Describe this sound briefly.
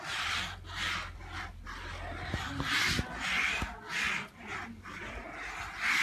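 Pen of a turntable-driven wooden pantograph drawing machine scratching across paper, with the wooden arms rubbing at their joints. It is a scratchy rubbing that swells and fades in a repeating rhythm with each sweep of the arms.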